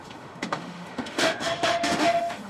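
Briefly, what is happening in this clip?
Stainless steel exhaust pipes of a Borla ATAK system clinking and knocking as they are pushed and slid into place under the car, in a string of irregular sharp metal knocks.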